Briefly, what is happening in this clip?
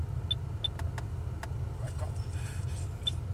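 Sound Storm Laboratories 10.1-inch in-dash touchscreen radio giving short high beeps as its fast-forward button is tapped repeatedly.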